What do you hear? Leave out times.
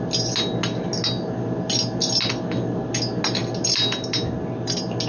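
Light, scattered metallic clicks and ticks of a hex driver working the cylinder head screws of a small Picco .21 nitro engine, snugging them down one after another.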